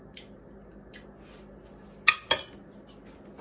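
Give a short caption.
Pots, pans and utensils clattering on the stovetop.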